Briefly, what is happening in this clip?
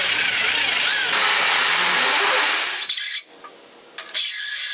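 Drill turning a hole saw through a metal plate lubricated with WD-40.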